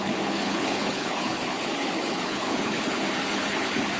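Steady hum and hiss of a running kitchen appliance fan, with a faint low steady tone under it.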